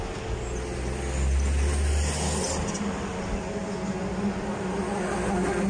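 Engine noise of a passing vehicle: a low rumble about one and a half seconds in, then a steady hum that grows louder toward the end.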